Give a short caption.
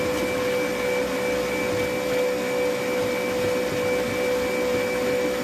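Electric stand mixer switched on.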